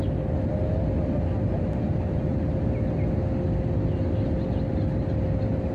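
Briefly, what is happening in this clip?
Steady low outdoor rumble under a constant thin hum, with a few faint short chirps.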